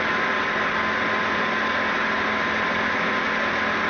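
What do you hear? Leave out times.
CNC roll turning lathe cutting a metal roll, the tool insert peeling off curled, heat-blued chips: a steady machining noise with a constant high tone and a lower hum through it.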